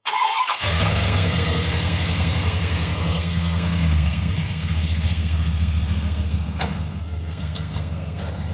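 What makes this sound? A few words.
truck engine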